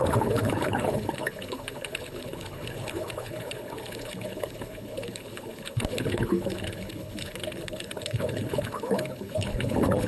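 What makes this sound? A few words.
scuba bubbles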